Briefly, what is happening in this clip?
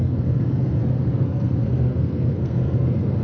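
Steady cabin noise of a jet airliner in flight, heard by the window: a low engine drone and rushing airflow.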